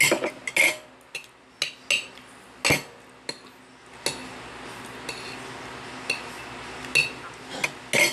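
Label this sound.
cutlery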